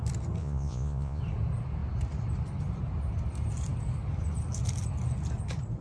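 Small scissors snipping arugula seedlings: a few light, scattered clicks over a steady low rumble.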